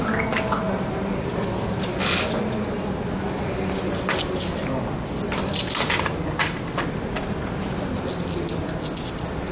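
Small steel bolts and nuts clicking and clinking as they are handled, picked from a plastic tray and threaded together by hand. The clinks are scattered, with a cluster of light metallic clinks near the end, over a steady low room hum.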